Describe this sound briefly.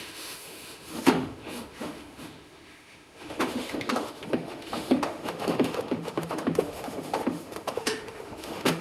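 Irregular knocks, clicks and scraping from a washing machine's parts and panels being handled.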